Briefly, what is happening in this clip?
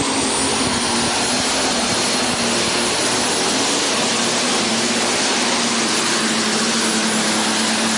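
Turbocharged super stock diesel pulling tractor engine at full power under load during a pull.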